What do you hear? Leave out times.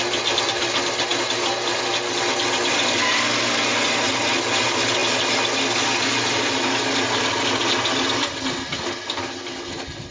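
Red Lion cement mixer running, its turning drum rattling with soil mix and tumbling rocks as the load pours out.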